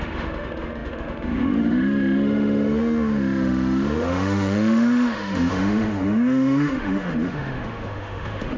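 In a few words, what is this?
motorcycle engine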